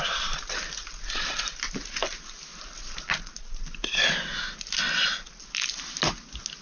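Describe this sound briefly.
Hands working wet mud plaster and small stones: wet squelching and scraping as the mud is pressed and smoothed, with scattered sharp clicks and knocks of stone.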